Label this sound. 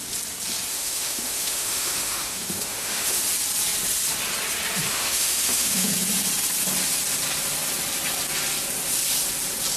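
water spray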